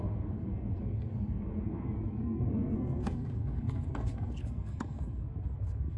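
Tennis ball struck by rackets and bouncing on a hard court: a few sharp pops from about halfway on, over a steady low rumble.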